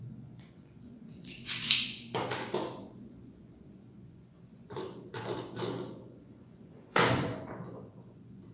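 Plastic diffuser dome of an LED bulb being pried off its base, first with a utility-knife blade worked into the seam and then twisted by hand: scraping and creaking of plastic, with a sharp crack, the loudest sound, about seven seconds in as the dome snaps loose, and a small click near the end.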